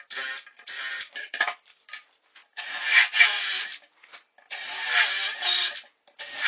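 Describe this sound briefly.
Cordless drill-driver running in a series of short trigger bursts, driving screws into a wooden frame and drilling holes in a wooden board, its motor whine rising and falling in pitch with each burst.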